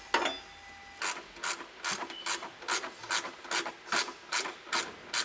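Ratchet wrench clicking in quick, even strokes, about two or three a second starting a little over half a second in, as it runs in the single bolt that holds the fuse box bracket in its threaded hole.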